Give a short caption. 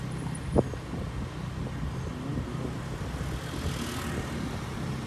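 Steady drone of a vehicle engine and road noise heard while riding along a street.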